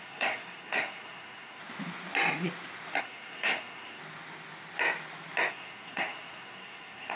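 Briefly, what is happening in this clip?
Kitchen knife blade knocking on a wooden cutting board while slicing shallots and garlic cloves.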